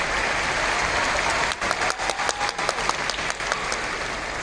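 Audience applauding, with a run of sharper, nearer claps standing out in the middle and the clapping easing off slightly near the end.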